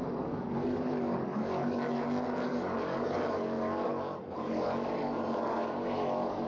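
Offshore racing powerboat engines running at speed: a steady, loud engine drone that shifts slightly in pitch and dips briefly about four seconds in.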